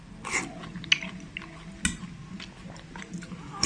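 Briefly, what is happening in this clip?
A person eating: chewing.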